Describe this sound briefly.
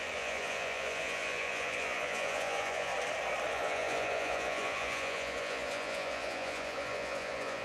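Several O-gauge model trains running on three-rail track: a steady whir of motors and gears with the clatter of wheels over the rails.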